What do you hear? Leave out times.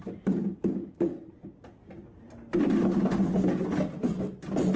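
Speed Stacks plastic cups clattering in rapid runs of clicks as they are stacked up and down in sport stacking.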